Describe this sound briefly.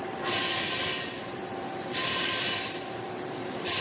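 Vision Wide ASM-series five-axis machining centre drilling with a 14 mm drill at 2800 rpm under coolant: a steady spindle hum.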